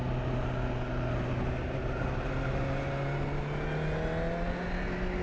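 Sport motorcycle engine running under way, its pitch climbing slowly as the bike accelerates and then levelling off near the end, over a steady rush of wind and road noise.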